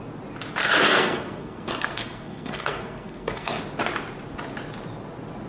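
Footsteps scuffing and shifting on a grit-strewn floor: one long scrape about half a second in, then several shorter scuffs and knocks.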